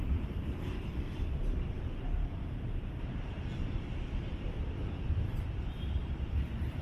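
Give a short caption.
Freight train's container wagons rolling past on the rails as the train departs, a steady rumble.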